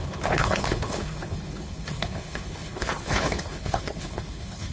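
A cat's claws scrabbling and rustling on a hanging fabric shoe organizer as it climbs it: a run of short, irregular scratchy rustles over a steady low hum.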